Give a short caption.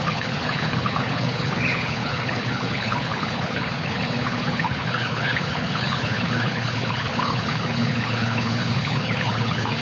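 Creek water trickling and gurgling, heard through an underwater camera.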